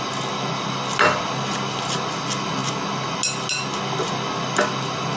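Light clinks from a plate as hands press raw ground-beef balls flat into burger patties on it: one sharp clink about half a second in, two quick ones a little past halfway and a lighter one near the end, over a steady low hum.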